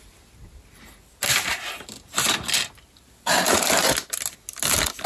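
Plastic model-kit parts being handled: after a quiet second or so, a few short clicks and rustles as a plastic parts tree is set down and the bagged chrome parts tree is lifted out of the cardboard box, its clear plastic bag crinkling.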